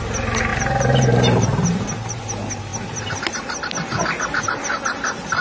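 A deep, drawn-out call from a large wild animal lasting about three seconds, swelling and then fading away. A faint high insect ticking runs about three times a second throughout, and short calls repeat quickly through the second half.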